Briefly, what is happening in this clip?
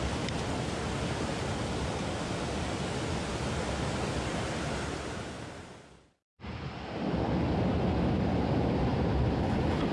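Small mountain stream running over rocks, a steady rush of water.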